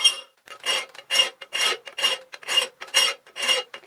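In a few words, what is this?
file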